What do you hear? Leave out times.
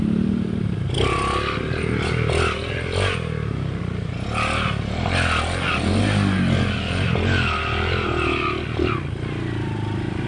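Dirt bike engine running and revving up and down as the bike rides through a shallow, rocky river, with water splashing and clattering knocks.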